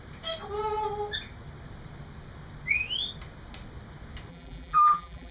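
African grey parrot whistling and calling: a short call about half a second in, a quick rising whistle about two and a half seconds in, and a short, louder whistle near the end.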